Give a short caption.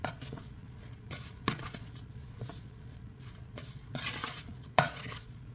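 Hands tossing freshly grated coconut with salt in a bowl, with scattered clicks and knocks of the bowl and containers being handled.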